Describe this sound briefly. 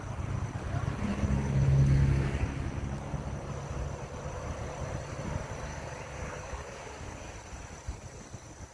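A motor vehicle engine accelerating.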